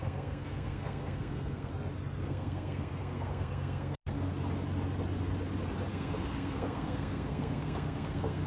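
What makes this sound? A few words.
mechanical hum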